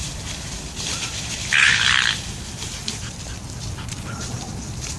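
A dog gives a short double bark, about two seconds in, while playing in the bushes.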